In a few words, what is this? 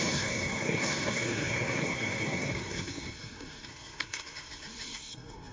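gas torch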